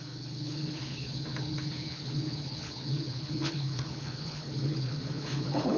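Chopped garlic frying gently in hot desi ghee in a pan: a faint steady sizzle with a few small pops, over a low steady hum.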